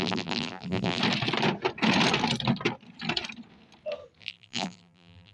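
Dry baked-clay biscuits (Punjab mitti) clattering and clinking against each other as a hand stirs through a heap of them: a dense rattle for about three seconds, then a few scattered clicks.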